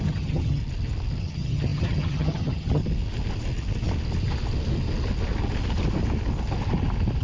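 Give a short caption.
Mountain bike descending a trail at speed, with wind buffeting the microphone as a steady loud rumble. Short knocks and rattles from the bike over rough ground run through it.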